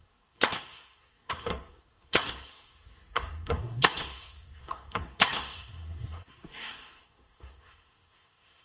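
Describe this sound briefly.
Miter saw taking a light trim cut to shave a little more off a mitered piece.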